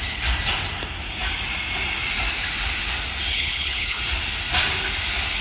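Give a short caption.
Intermodal container freight train rolling past: a steady low rumble of wagons on the rails, with a few faint knocks.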